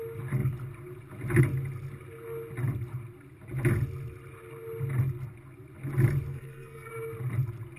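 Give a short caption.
Quad scull being rowed at a steady rate of about 25 strokes a minute. Each stroke brings sharp clacks from the oars turning in their oarlocks and water rushing along the hull.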